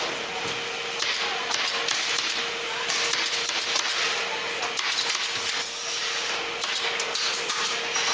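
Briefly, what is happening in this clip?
Pneumatic staple guns firing in quick series of sharp clacks as canvas is stapled to wooden stretcher bars, over a steady machine hum.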